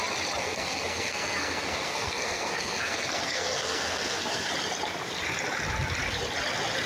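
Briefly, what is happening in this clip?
Steady trickle and splash of water running into a pond at the bank.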